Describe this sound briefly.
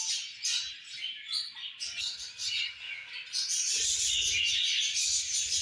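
A flock of budgerigars chattering.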